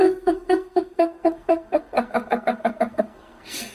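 A woman laughing: a long run of quick, even 'ha' pulses, about six a second, that stops a little over three seconds in, followed by a sharp intake of breath.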